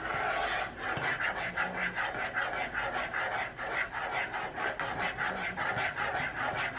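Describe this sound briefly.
A spoon scraping round the bottom of a saucepan as a butter, brown sugar and corn syrup mixture is stirred while being heated toward a boil.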